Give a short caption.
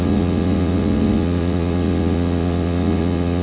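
Steady electrical mains hum, a buzz with many overtones that does not change.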